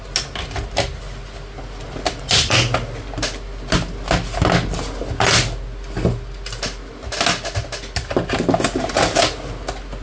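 Plastic bottom cover of an HP 15-da laptop being pressed down onto the chassis, its snap clips clicking into place: a series of sharp clicks, the loudest about two and a half and five and a half seconds in.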